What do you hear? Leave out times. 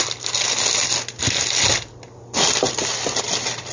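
Plastic bags and paper wrapping crinkling and rustling as they are handled, almost without pause, with a few brief lulls.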